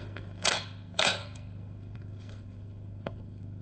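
Two sharp clicks about half a second apart, about a second in, and a faint tick near the end: handling noise from a Panzer BP-12 bullpup shotgun as it is brought up to the shoulder to fire.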